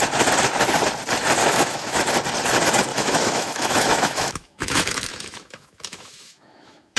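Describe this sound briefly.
Popcorn being shaken in a clear plastic bag with its seasonings: the plastic crinkles and the popcorn rustles and crunches against it. The noise comes in long stretches, with several short breaks and a quiet gap later on.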